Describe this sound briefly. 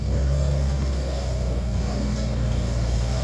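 Kubota SVL90-2 tracked skid steer's four-cylinder turbo diesel running steadily as the loader works its arms and moves.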